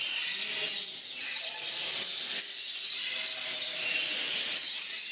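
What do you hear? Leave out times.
Many small caged parakeets chirping and chattering at once: a dense, continuous din of high calls.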